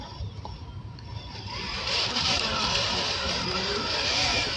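Electric motor and gearbox of a homemade 1:10 scale RC Jeep crawler whining as it creeps over a log. It is quiet for about the first two seconds, then the whine rises and holds as the truck climbs.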